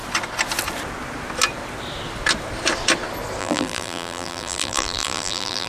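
Scattered sharp clicks and taps of engine-bay parts being handled by hand, the loudest about five seconds in. A bird sings faintly near the end.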